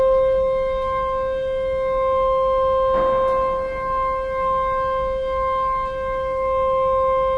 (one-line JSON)
{"title": "dortmund, reinoldi church, main church hall - dortmund, reinoldikirche, organ tuning 02", "description": "inside the main church hall - tuning of the organ part 02\nsoundmap nrw - social ambiences and topographic field recordings", "latitude": "51.51", "longitude": "7.47", "altitude": "96", "timezone": "Europe/Berlin"}